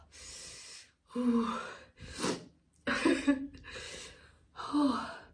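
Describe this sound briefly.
A woman breathing hard and gasping through her mouth, about eight quick breaths in and out, some with a little voice in them, from the burning heat of the superhot Jolochip chili chip she has eaten.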